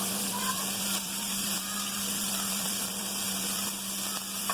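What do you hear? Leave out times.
Chopped bacon sizzling in a nonstick frying pan as it starts to fry: a steady hiss over a steady low hum.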